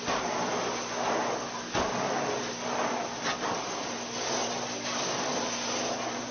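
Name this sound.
carpet extractor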